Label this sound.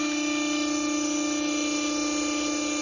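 hydraulic pump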